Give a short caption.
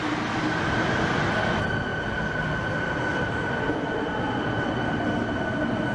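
Rubber-tyred VAL automatic metro train running, its electric drive whining in tones that glide up and down in pitch.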